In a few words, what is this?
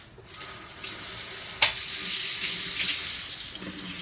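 water tap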